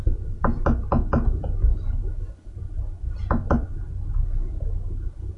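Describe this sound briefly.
Stylus nib tapping and scratching on the screen of an XP-Pen Artist 15.6 Pro pen display during sketching.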